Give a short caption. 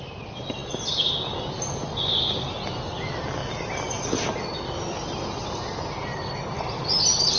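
Birds chirping and calling, many short high notes.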